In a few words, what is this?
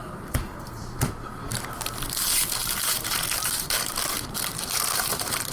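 foil wrapper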